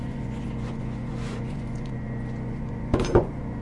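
A cardboard box being handled and pulled out of a milling machine vise, with two sharp knocks close together about three seconds in, over a steady low hum.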